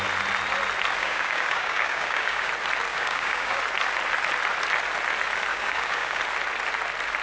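Circus audience applauding, the clapping slowly dying away.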